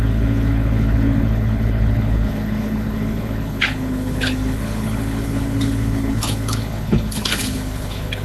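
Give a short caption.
All-terrain vehicle engine running loud.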